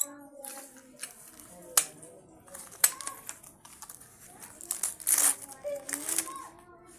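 Sharp clicks and taps of a plastic syringe and glass ampoule being handled on a wooden table, then a crinkling rustle of the syringe's plastic wrapper about five seconds in.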